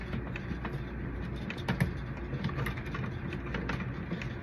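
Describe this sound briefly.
Scattered light clicks and rattles of plastic and small metal parts being handled and fitted on a copier drum unit's frame, over a steady low hum.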